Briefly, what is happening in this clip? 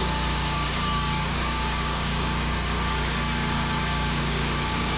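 Scag Tiger Cat zero-turn mower's engine running steadily at a constant speed as the mower is driven, heard up close from the seat.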